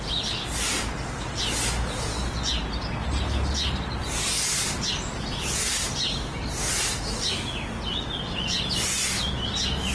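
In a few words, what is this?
breathing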